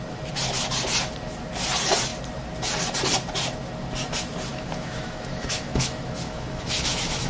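Fat white marker tip scratching across black sketchbook paper in a quick run of short, faint strokes as a tag is written.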